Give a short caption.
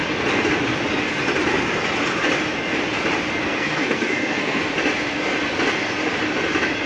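Double-stack intermodal container train passing close by: a steady rolling noise of steel wheels on rail, with wheels clicking over the rail joints.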